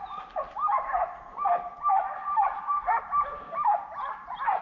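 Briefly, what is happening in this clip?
A pack of hunting dogs barking rapidly and without a break, many voices overlapping.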